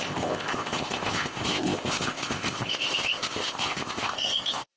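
Horses' hooves clip-clopping and knocking irregularly as they walk up a steep dirt trail. Two short high chirps come through partway along, and the sound drops out abruptly near the end.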